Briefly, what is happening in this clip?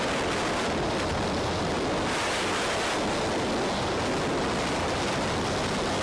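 Motorcycle running along a city street, its engine hum buried under steady wind rushing over the rider-mounted camera's microphone.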